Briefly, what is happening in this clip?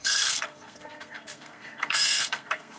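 Small cordless electric screwdriver driving mounting screws into a TV's metal chassis.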